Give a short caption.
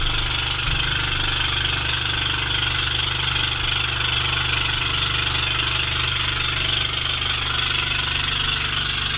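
Motorized outrigger boat's engine running steadily under way, loud and unbroken, with the rush of water along the hull.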